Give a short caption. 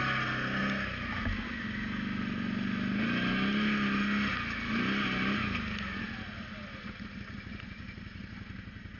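Quad bike engine being ridden through mud, its revs rising and falling again and again.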